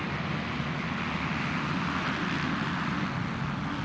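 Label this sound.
dirt bike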